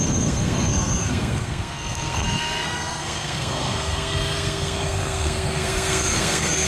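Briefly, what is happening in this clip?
Align T-Rex 500 electric RC helicopter in flight: its motor and gear whine over the rotor blades' chop, the pitch gliding up and down as it manoeuvres.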